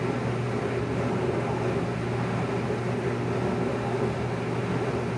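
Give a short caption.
Steady low hum with an even hiss over it, constant throughout with no distinct knocks or voices.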